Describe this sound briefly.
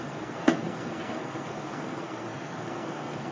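Watermill shaft and wooden cog wheel turning slowly on a newly fitted gudgeon, over a steady rushing background. Sharp wooden knocks come at irregular intervals, about seven in all.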